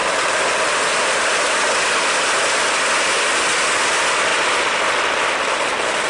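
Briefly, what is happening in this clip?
A long string of large firecrackers going off loudly in a dense, unbroken crackle of bangs.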